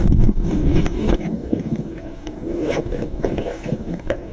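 Handling noise on a stand-up paddleboard at sea: scrapes, rubbing and knocks against the board, with heavy low thumps in the first second and a half and scattered short knocks after.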